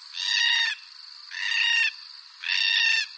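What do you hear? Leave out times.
Forest red-tailed black cockatoo (karak) calls.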